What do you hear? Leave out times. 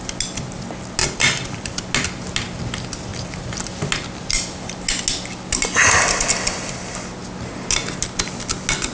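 Nut driver and wrench tightening M3 bolts and lock nuts on an aluminium C-channel: scattered light metallic clicks and taps.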